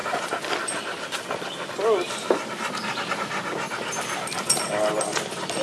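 A Vizsla panting steadily with its tongue out, winded from running.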